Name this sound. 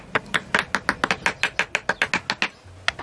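chisel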